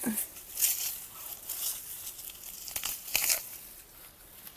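Grama (Bermuda grass) and weeds being pulled up by hand: dry stems and roots rustle and tear in a handful of short crackling bursts over the first three and a half seconds, then it goes quieter.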